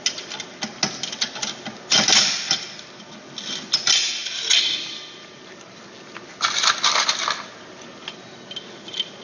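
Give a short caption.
Scattered clicks, taps and clattering of metal tools being handled at a workbench while a drill bit is fitted into the chuck of a drill mounted in a drill stand.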